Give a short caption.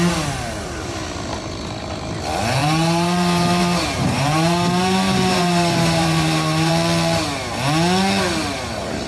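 Stihl chainsaw revving in bursts.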